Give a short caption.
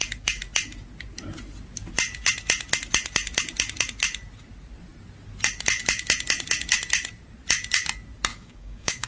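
Hand-held plastic-bodied stapler squeezed and released over and over, giving sharp mechanical clicks.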